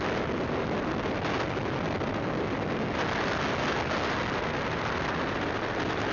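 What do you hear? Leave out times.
Loud, steady rush of freefall wind blasting over a skydiver's camera microphone, with gusty buffeting.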